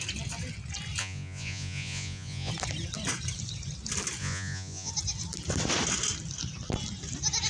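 Goats bleating faintly, with scattered light clicks and two sharp clicks near the end that are the loudest sounds.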